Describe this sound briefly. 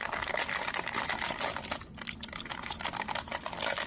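Thin clear plastic wrapper of a packaged macaron crinkling and crackling as it is handled and opened, in several spells with short pauses between.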